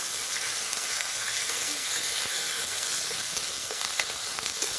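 Whole spices (dried red chillies, bay leaves, whole garam masala, panch phoron and asafoetida) sizzling steadily in hot mustard oil in a kadai.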